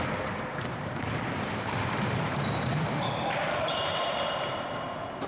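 Basketball game in a gym: a ball bouncing on the court with a few sharp knocks, amid a steady din of players' and spectators' voices, with louder calls about two-thirds of the way in.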